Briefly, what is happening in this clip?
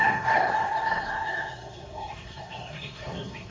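Rooster crowing a few times over steady clucking and chirping of chickens and small birds.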